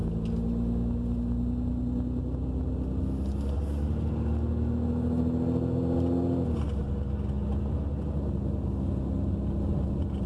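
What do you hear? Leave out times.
Car engine and road noise heard from inside the cabin while driving. The engine note climbs slowly as the car gathers speed.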